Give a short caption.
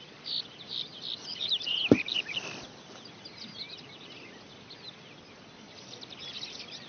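High, quick chirping calls in two bursts.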